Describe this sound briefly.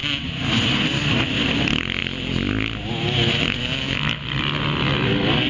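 Several off-road dirt bike engines revving, their pitch rising and falling over and over as the bikes pass.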